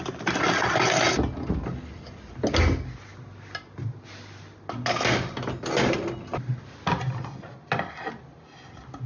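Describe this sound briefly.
Kitchen handling noises.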